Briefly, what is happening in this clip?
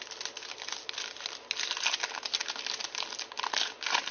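Foil wrapper of a Topps baseball card pack crinkling as it is handled and torn open by hand.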